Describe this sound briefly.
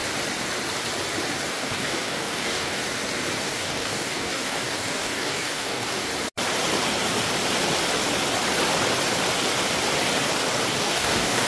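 Stream water rushing steadily.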